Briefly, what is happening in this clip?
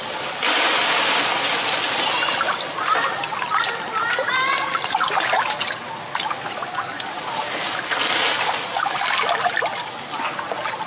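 Long-tailed macaques swimming and splashing in a shallow pond: water trickling and sloshing with many short splashes.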